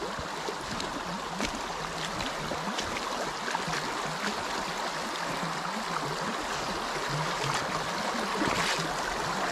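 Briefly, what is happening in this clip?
Muddy creek water running over shallow riffles: a steady rush of flowing water.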